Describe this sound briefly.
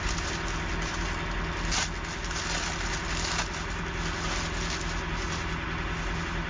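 Steady hum of an idling diesel truck engine, broken by a few brief hisses.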